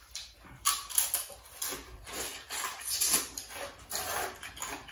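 People eating noodles: a run of short, noisy slurps and mouth noises.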